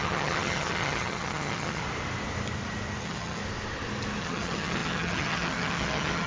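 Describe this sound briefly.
Steady road traffic: motor vehicles passing one after another, their engine notes rising and falling as they go by over a constant rush of noise.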